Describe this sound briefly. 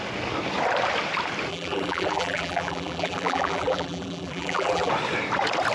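River water trickling and sloshing.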